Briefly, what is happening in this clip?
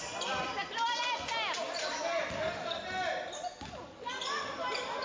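Basketball bouncing on a hardwood gym court during play, with voices calling out across the large hall.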